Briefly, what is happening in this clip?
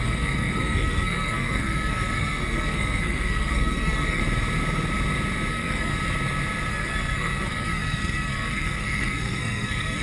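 Helicopter turbine engine and main rotor running, heard from inside the open cabin.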